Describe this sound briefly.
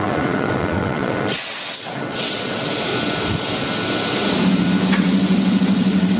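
FS E.656 electric locomotive standing coupled to a passenger coach.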